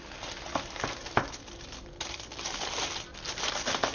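Clear plastic wrap crinkling as it is pulled off a plastic paint case, with several sharp crackles.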